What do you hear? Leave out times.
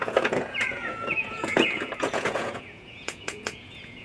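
Clear plastic packaging crinkling and clicking as small plastic action figures are handled and pulled out.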